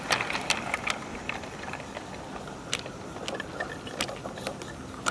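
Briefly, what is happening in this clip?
Live-steam garden-scale Roundhouse Fowler locomotive passing close by with a steam hiss and the whirr of its running gear.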